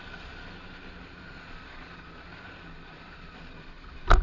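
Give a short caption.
Snowmobile engine running at trail speed, its pitch rising and falling a few times as the throttle changes.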